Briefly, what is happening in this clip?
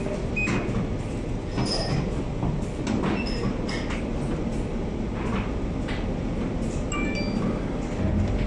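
Factory workshop background noise: scattered knocks, clicks and clatter over a low steady hum.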